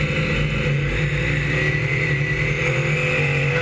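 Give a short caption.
BriSCA F1 stock car's V8 engine heard on board at racing speed.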